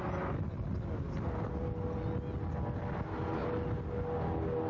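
Wind rumbling on the microphone, with a steady hum that comes in about one and a half seconds in and shifts slightly in pitch near the end.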